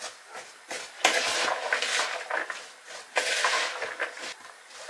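Chopped raw potato and onion pie filling being handled and mixed in a bowl: a few light knocks, and two longer stretches of rustling and scraping, about a second in and again past three seconds in.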